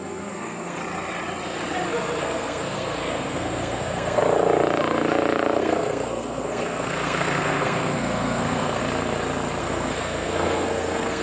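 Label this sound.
helicopter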